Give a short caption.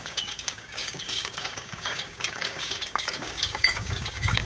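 Horse-drawn tool carrier with finger weeders rattling and clinking as it is pulled over stony soil, its metal frame and chains jingling in a dense run of small clicks.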